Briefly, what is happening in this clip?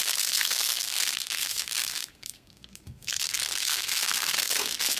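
Wrapped packs of trading cards and their cardboard boxes crinkling and rustling as the boxes are opened and the packs taken out and stacked.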